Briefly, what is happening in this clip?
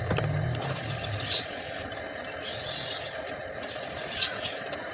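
A 25 cm Pirge bullnose butcher knife's steel blade being stroked by hand across a wet whetstone.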